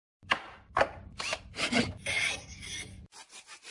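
A hand tool scraping back and forth through wood. It opens with two sharp strokes and a few longer ones, then a little past three seconds in it changes to quick, even strokes at about five a second.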